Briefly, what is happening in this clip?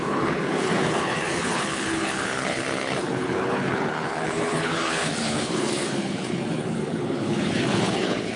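Pit bikes and Ohvale minibikes racing past, their small engines revving high and rising and falling in pitch through the gears, one bike after another.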